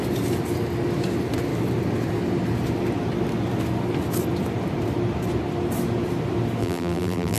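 Steady hum of supermarket refrigerated display cases and ventilation, holding a few fixed low tones, with a few faint clicks.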